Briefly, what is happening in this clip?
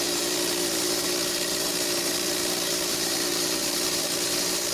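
Cordless impact driver running steadily under load, hammering a nut down a greased threaded rod to draw a tire-block installation halo tool into an ATV tire.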